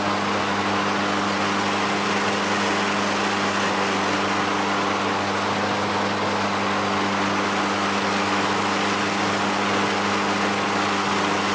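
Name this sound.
lawn mower engine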